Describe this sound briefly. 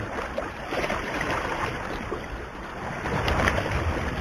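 Wind buffeting the microphone over water lapping against a rock breakwater.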